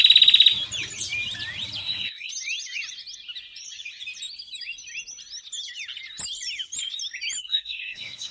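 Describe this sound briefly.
A chorus of small songbirds, including ciblek (bar-winged prinia), chirping without a break. Five much louder buzzy trills cut through it.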